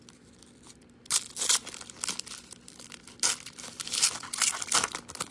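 Foil wrapper of a trading-card pack being torn open and crinkled by hand: quiet at first, then a run of sharp crackling tears starting about a second in.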